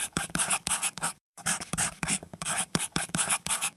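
Pen-on-paper writing sound: quick, irregular scratchy strokes, with a short pause about one and a half seconds in.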